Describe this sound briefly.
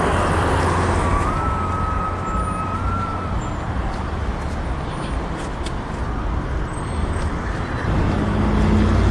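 Road traffic: motor vehicles passing on a multi-lane city street in a steady stream.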